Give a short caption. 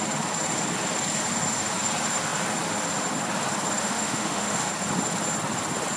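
Marine One, a Sikorsky VH-3D Sea King helicopter, running on the ground with its rotors turning: a steady rotor and engine rumble with a high turbine whine.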